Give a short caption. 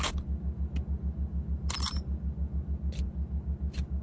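Machinery running with a fast, even low pulsing, overlaid by irregular sharp mechanical clicks and ticks, like gears and levers snapping into place.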